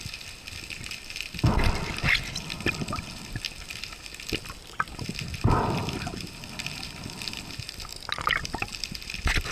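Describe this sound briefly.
Water splashing and gurgling in irregular bursts, with scattered sharp clicks.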